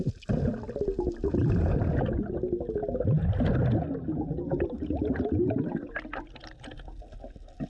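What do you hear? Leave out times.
Water sloshing and bubbling, heard underwater and muffled, with a few sharp knocks.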